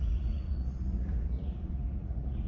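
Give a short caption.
Scattered short bird calls over a steady low rumble.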